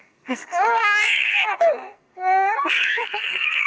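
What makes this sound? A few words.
baby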